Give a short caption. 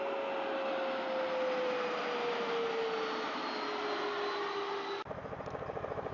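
Beechcraft 1900 turboprop passing low on landing approach.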